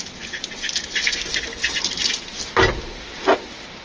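Seasoning shaken from shakers onto a burger patty on paper, grains pattering faintly. A sharp knock comes a little under three seconds in, as a shaker is set down on the wooden board, and a lighter knock follows about half a second later.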